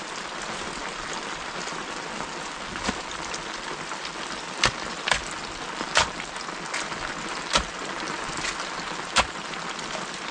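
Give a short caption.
Steady rain falling.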